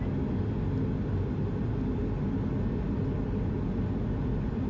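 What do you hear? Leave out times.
Steady cabin noise of an Airbus A220 in level cruise flight, a deep even drone from its Pratt & Whitney PW1500G geared turbofan engines and the airflow over the fuselage.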